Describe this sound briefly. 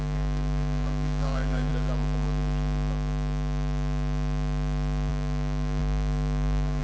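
Loud, steady electrical mains hum on the microphone and sound system, with faint snatches of a man's voice breaking through now and then.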